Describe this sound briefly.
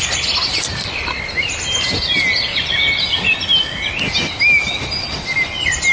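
Cattle grazing, tearing off grass in irregular bites and chewing. Birds chirp and sing throughout.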